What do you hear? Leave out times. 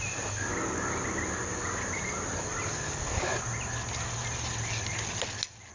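Outdoor garden ambience: a steady high insect drone, with a dozen or so short sharp clicks and snips scattered through it as garden shears cut peppers from the plants.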